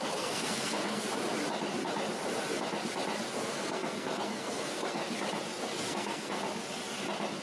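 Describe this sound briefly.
Kintetsu Urban Liner limited express electric train passing close at speed.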